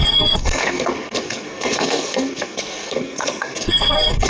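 Semi-automatic KN95 mask welding machine running: a busy clatter of pneumatic cylinder clicks and knocks. Two short buzzing tone bursts, each about half a second long, come from the ultrasonic welding heads as they seal a mask, once right at the start and again about four seconds in.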